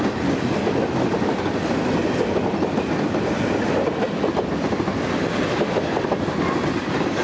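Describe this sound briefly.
Freight train cars of boxcars, tank cars and gondolas rolling steadily past: a continuous rumble of steel wheels on the rails with occasional clicks.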